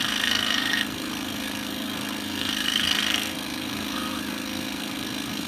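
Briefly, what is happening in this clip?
Tabletop scroll saw running with a steady fast reciprocating buzz as its fine blade cuts a small wooden puzzle piece.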